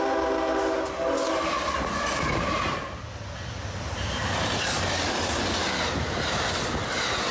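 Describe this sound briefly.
Amtrak passenger trains passing close by, with a steady rumble and wheels clicking over the rail joints.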